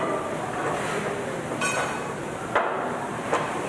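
Crockery and cutlery clinking and knocking in a busy buffet dining room: a ringing clink at the start, another just before the middle, then a couple of sharper knocks, over a steady background din.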